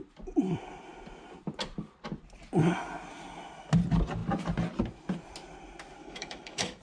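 Scattered clicks, taps and knocks of a screwdriver and wire being handled against a metal breaker panel, with rustling in between.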